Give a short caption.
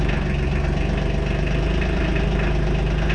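Heavy-equipment engines running steadily at low revs: a Kubota KX91-2 compact excavator's diesel and a compact loader tractor.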